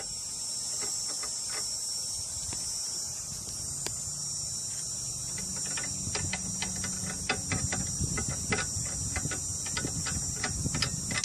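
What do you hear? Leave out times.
Steady, high-pitched chorus of insects, with scattered metallic clicks and clinks from a hand wrench threading and tightening a nut on a lower control arm bolt.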